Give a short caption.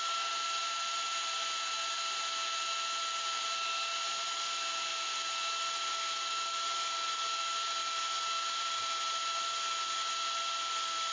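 Arbortech Mini Pro power carver running at full speed with a steady high-pitched whine, its spinning cutter plunging into a wooden board to carve rows of rounded grooves.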